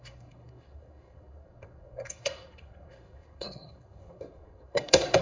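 Light, quick hammer taps driving a motorcycle footpeg's pivot pin into its bracket: a run of sharp taps, about six a second, starting about a second before the end. Before them come a few faint clicks and one metallic tick that rings briefly.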